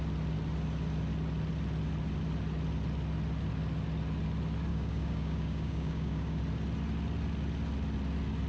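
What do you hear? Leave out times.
Piston aircraft engine and propeller running steadily in cruise flight: a constant drone that holds its pitch throughout.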